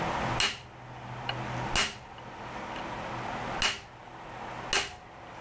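Ball-peen hammer striking a hand impact driver four times, sharp metallic blows a second or two apart, to drive and turn a stuck Phillips screw out of a 1971 Honda CB350's engine side cover.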